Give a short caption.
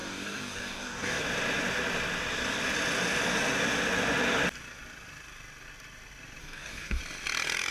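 Dirt bike engine heard close up from the rider's own bike.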